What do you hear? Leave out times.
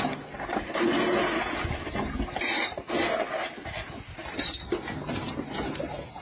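Dry dog kibble being scooped out of a plastic bucket with a small bowl and rattled into feeding bowls: scraping and clattering.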